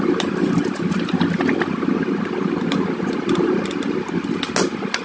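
Plastic phone parts being handled and pressed: scattered light clicks and taps, then two sharper clicks in the last couple of seconds, over a steady low background hum.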